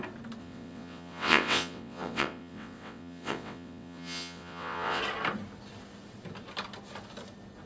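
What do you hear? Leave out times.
Cables and plastic connector plugs being handled and set down on a wooden tabletop: scattered knocks and clicks.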